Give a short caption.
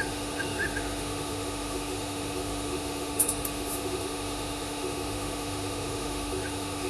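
A steady electrical hum.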